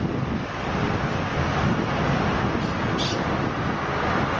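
Boeing 737-700's CFM56-7B turbofan engines running at low thrust as the airliner rolls slowly along the runway: a steady even rumble and hiss, with a short high hiss about three seconds in.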